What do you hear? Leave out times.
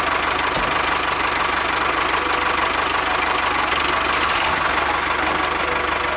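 Tractor engine idling with a steady, even knock, starting and stopping abruptly.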